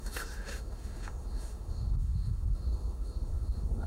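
Insects chirping steadily and faintly in the background over a low rumble. A few faint rustles of a paper card being handled come in the first second or so.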